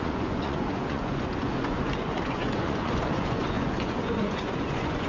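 Steady, loud noise of a high-speed rail station platform beside a train, with faint voices and footsteps of passengers boarding.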